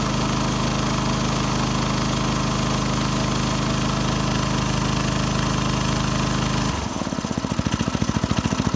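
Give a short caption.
Compressed air hissing out of the tank of a gas-engine air compressor, growing louder.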